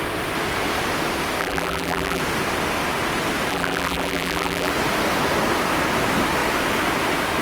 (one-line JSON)
{"title": "新月沙灣, 新竹縣竹北市 - At the beach", "date": "2017-09-21 09:53:00", "description": "At the beach, Sound of the waves, Zoom H2n MS+XY", "latitude": "24.87", "longitude": "120.94", "altitude": "8", "timezone": "Asia/Taipei"}